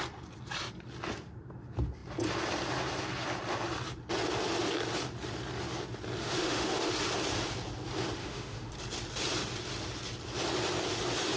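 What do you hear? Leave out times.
Green corn husks being torn and stripped off ears of corn by hand, in short sharp rips.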